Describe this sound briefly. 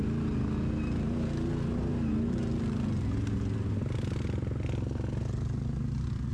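Can-Am Outlander XMR 1000R's V-twin engine running while the ATV is ridden.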